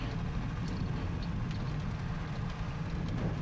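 Vehicle engine running steadily while driving along a dirt road, an even low drone.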